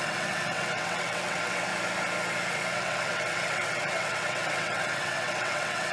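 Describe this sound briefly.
Handheld craft heat gun running steadily, its fan blowing hot air across wet epoxy resin to push the white paint into wave patterns.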